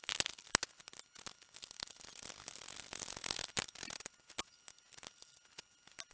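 Handling noise from hands tucking wiring behind a motorcycle's frame: scattered light clicks and rustling, busiest in the first half and sparser near the end.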